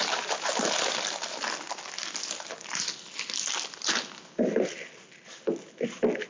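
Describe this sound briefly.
Hands rubbing crumble mixture in a mixing bowl, soft scattered rustles and clicks.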